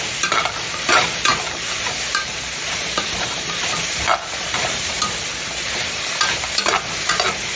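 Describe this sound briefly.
Sliced carrots, yellow squash and zucchini stir-frying in hot oil in a pan: a steady sizzle.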